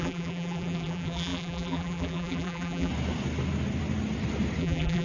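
Steady low rumble of city road traffic and motor-vehicle engines.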